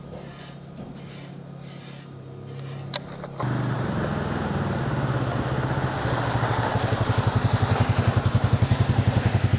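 A motor vehicle engine running close by, with a broom scraping over loose volcanic gravel. About three and a half seconds in, the engine becomes much louder with a fast, even throb that builds, then cuts off abruptly near the end.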